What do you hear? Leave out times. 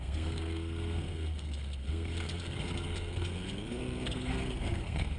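Off-road racing trophy truck's engine heard from inside the cab, its revs climbing and dropping again and again as it accelerates and shifts.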